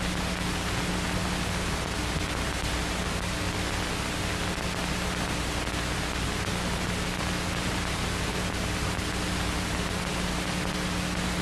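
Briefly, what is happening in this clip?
Steady hiss and low hum of an old film soundtrack, with faint scattered clicks and crackles.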